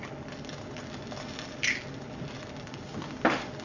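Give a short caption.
Kitchen cooking sounds.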